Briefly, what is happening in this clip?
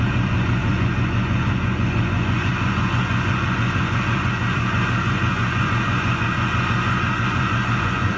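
LBZ Duramax 6.6-litre V8 turbodiesel being started.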